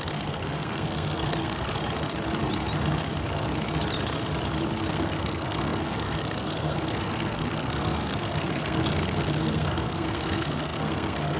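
A car driving at a steady speed, with a low engine hum under road and wind noise.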